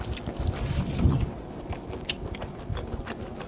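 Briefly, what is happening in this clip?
Close-miked chewing and biting of fried, breaded food, with many small crackles throughout.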